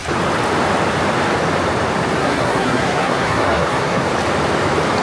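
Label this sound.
river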